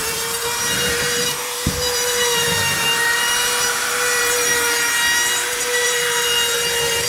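Compact trim router running at full speed, cutting a round-over along the edge of a plywood panel: a steady high whine over the hiss of the cut.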